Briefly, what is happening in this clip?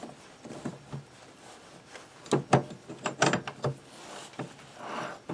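Metal engine parts being handled by hand as the flywheel (alternator rotor) of a Yamaha YBR 125 is fitted onto the crankshaft.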